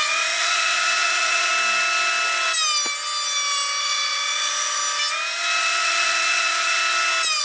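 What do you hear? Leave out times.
Ryobi benchtop thickness planer running with a steady high motor whine.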